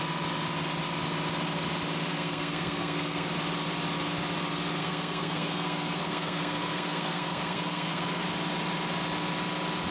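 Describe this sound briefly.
Bus engine running steadily at cruising speed, heard from inside the driver's cab together with road and wind noise.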